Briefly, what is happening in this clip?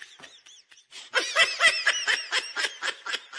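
A person laughing in quick repeated bursts, two bouts with a brief pause between them.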